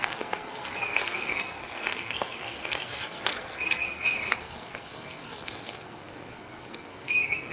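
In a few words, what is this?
bird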